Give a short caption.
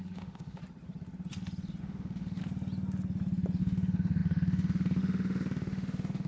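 A small motorcycle engine approaching.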